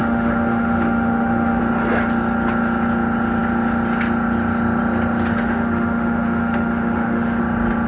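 Cab noise of a JR Kyushu 813 series electric train: a steady low hum with a few higher whining tones, all held at one pitch, and a few faint clicks.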